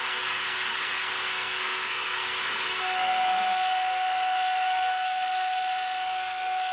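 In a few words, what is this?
CNC router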